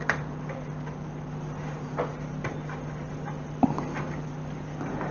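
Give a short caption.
Handling noise from working on a Cooler Master PC case.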